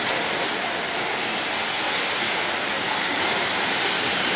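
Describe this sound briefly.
Radio-controlled short-course 4x4 trucks racing on an indoor dirt track.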